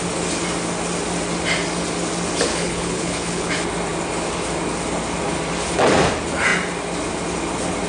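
A body landing on a martial-arts mat during a throw or fall: one loud thud about six seconds in, then a smaller slap just after, over a steady background hum.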